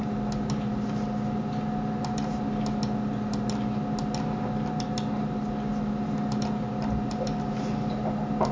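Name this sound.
computer mouse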